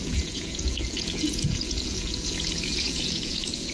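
Pointed gourds (potol) frying in hot oil in a kadai: a steady sizzle with scattered crackles and spits.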